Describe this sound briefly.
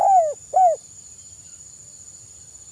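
Spotted dove cooing.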